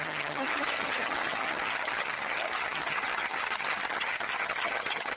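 Audience applauding: dense, steady clapping from a seated crowd that cuts off abruptly at the end.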